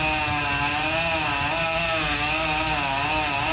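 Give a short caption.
Chainsaw running up in the tree, its pitch wavering up and down as it cuts.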